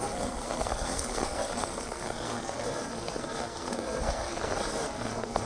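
Mountain bike riding over a rough trail: tyres rumbling, the bike rattling, and wind buffeting the action camera's microphone.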